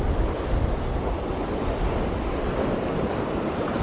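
Steady wash of ocean surf on a rocky shore, with wind buffeting the microphone.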